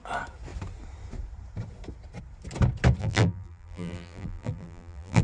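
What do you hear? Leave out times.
Scattered knocks and clicks with a brief rustle, from a phone being handled and brushed against cloth seats in a pickup's cab.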